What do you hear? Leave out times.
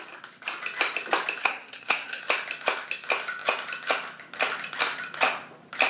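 Hand-operated jerky gun being worked: a rapid run of sharp clicks as the trigger is squeezed again and again to drive the plunger rod forward, pushing a bread plug through the tube to force out the last of the ground meat.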